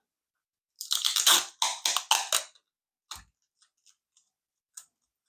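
Tape pulled off a roll in a handheld tape dispenser, a crackling rip lasting a little under two seconds, followed by one sharp knock and a few faint clicks.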